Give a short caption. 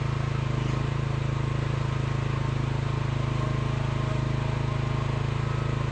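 Micro excavator's small engine running steadily while the boom, arm and bucket are worked.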